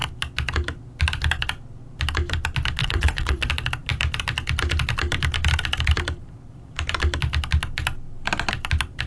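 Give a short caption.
Touch-typing on an Angry Miao Cyberboard Xmas Special custom mechanical keyboard with Ethereal Panda tactile switches and GMK Noel keycaps, set on a deskmat.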